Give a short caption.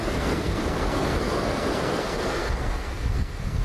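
Sea surf breaking and washing up the beach, with wind buffeting the microphone.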